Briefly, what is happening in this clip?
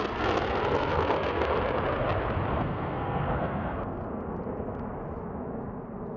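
Twin Pratt & Whitney F119 jet engines of F-22 Raptors taking off in afterburner and passing overhead.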